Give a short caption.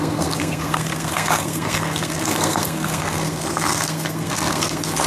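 A hand squeezing and mixing a wet batter of palm-fruit pulp, mashed banana and grated coconut in a steel bowl: a continuous wet squelching with small clicks.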